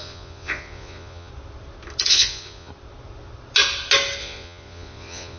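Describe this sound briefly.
Tekton click-type torque wrench tightening set screws to 10 foot-pounds: sharp single clicks and short runs of quick ratchet ticks.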